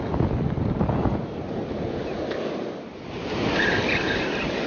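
Wind buffeting the microphone over the steady wash of ocean surf, with a brighter hiss building from about three seconds in.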